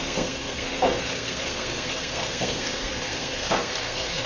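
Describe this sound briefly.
Kitchen faucet running cold water steadily into the sink while hot pasta water is poured off cooked fettuccine into a stainless steel colander. A few light knocks sound over the running water.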